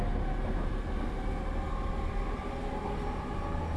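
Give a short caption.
JR E231 series motor car with its original Mitsubishi IGBT VVVF inverter, heard from inside the car: several motor tones climb slowly in pitch as the train gathers speed, over a wheel-and-rail rumble that grows louder.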